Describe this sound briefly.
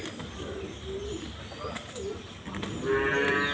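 Farm animals calling: a few short calls.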